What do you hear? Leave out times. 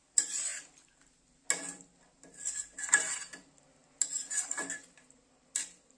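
A metal spoon stirring and scraping through a thick chicken offal curry in a cooking pan, in about a dozen irregular strokes with short pauses between them.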